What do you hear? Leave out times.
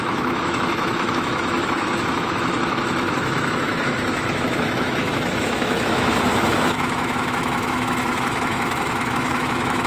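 Heavy diesel truck engine idling steadily.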